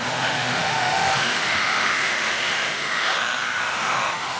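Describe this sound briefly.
Several Honda Odyssey and Pilot off-road buggies racing, their engines buzzing and revving up and down together, the pitches wavering as they accelerate and back off through the turns.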